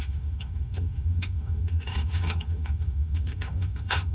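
Light, irregular clicks and taps of small parts being handled as a mantel clock's dial is worked loose and lifted out, with one sharper click near the end.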